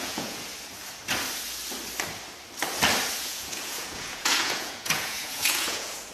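An irregular series of about eight sharp knocks and bangs echoing off the walls of a garage, the loudest about three seconds in.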